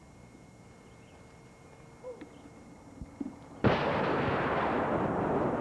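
A small wheeled cannon fires once: a single sharp blast about four seconds in, followed by a loud rushing rumble that fades slowly as it dies away.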